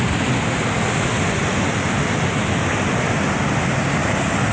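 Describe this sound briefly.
Steady rushing of water pouring over a dam spillway.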